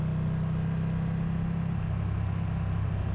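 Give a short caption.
Ducati Streetfighter V2's L-twin engine running under way, its pitch slowly rising and falling with the throttle.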